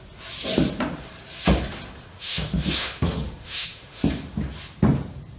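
Irregular clunks, scrapes and shuffling of a length of black stovepipe being picked up and raised overhead by hand, about a dozen knocks and rubs, thinning out near the end.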